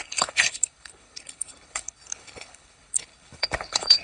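Short rustles, crunches and clicks of a freshly caught fish being handled and lifted over a basket of fishing line: a few about half a second in, then a denser cluster near the end with one sharp click.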